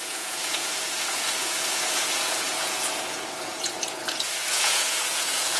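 Onions and greens frying in a non-stick pan, with liquid egg whites poured in from a carton in a stream near the middle, running over the hot pan. There are a few light ticks before the pour, and it gets louder toward the end.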